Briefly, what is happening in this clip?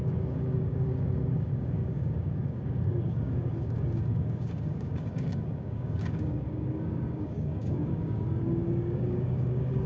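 Scania OmniLink I city bus heard from inside the passenger cabin while under way: a steady engine drone with rising drivetrain whines as it picks up speed.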